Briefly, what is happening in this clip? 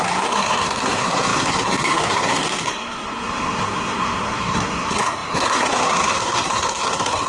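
Pneumatic impact wrench hammering the tow bar's mounting bolts into the van's chassis, in three long bursts; the first two wind down as the trigger is let go, and the third runs on steadily.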